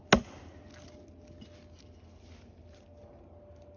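An axe chopping once into a log: a single sharp strike about a third of a second in, followed by faint scattered clicks.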